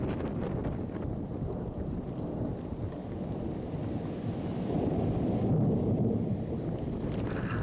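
Thunder rumbling in a snowstorm over strong wind, the rumble swelling about four and a half seconds in and easing off about two seconds later.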